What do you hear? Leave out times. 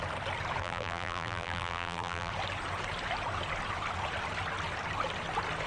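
Small woodland creek flowing, a steady wash of running water.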